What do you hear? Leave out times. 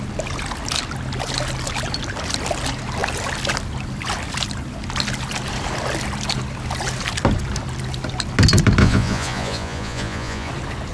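Kayak paddling: the double-bladed paddle dips and splashes on alternate sides, with scattered knocks and water sloshing against the plastic hull. A faint low hum runs underneath.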